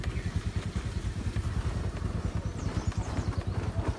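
A motorbike engine running close by, with a low, rapid, steady pulsing.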